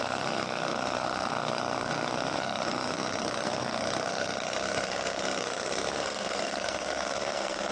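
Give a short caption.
Small single-stage walk-behind snowblower running steadily as it is pushed along, clearing snow, its engine pitch wavering slightly as it works.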